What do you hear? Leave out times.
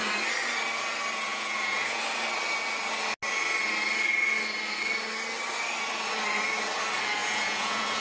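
Electric rotary polisher with a foam pad buffing car paint, its motor running with a steady whine.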